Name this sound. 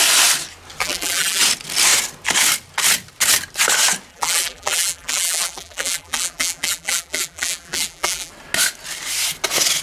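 brush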